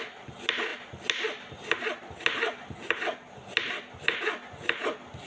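Kitchen knife chopping a green vegetable on a wooden cutting board, one sharp knock of the blade on the board about twice a second.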